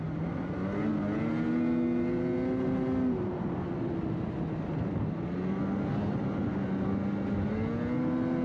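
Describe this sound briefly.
Polaris 850 Patriot two-stroke snowmobile engine running along the trail, its pitch rising and falling again and again as the throttle is worked.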